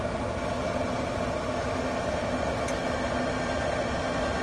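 Camp Chef pellet grill's combustion fan running with a steady hum, with a faint click about three seconds in.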